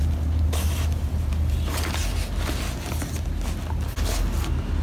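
Kraft-paper treat bags being handled and set into a wooden basket: a few short paper rustles over a steady low hum.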